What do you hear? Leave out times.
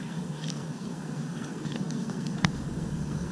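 Small, irregular clicks and rustles of fingers working a hook and soft-plastic lure out of a redfin's mouth, over a steady low hum.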